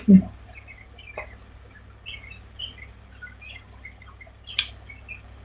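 Mouth and eating sounds: a sharp smack-like click at the start followed by a brief low mouth sound, then a few lighter clicks. Faint short bird chirps come through scattered in the background.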